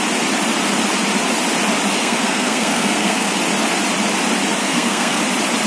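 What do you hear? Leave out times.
Shallow rocky stream rushing over stones close by: a steady, even rush of water.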